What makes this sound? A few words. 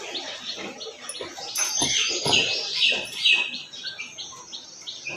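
bird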